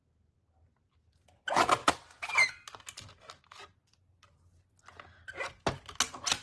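Stampin' Up! paper trimmer cutting cardstock: the blade scrapes and squeaks along its dry track, which the owner says still wants WD-40. It goes in two bouts, one about one and a half seconds in and another near the end.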